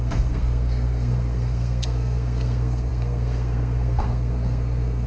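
Steady low hum, with a few faint clicks and taps as seafood is handled in a foil pan.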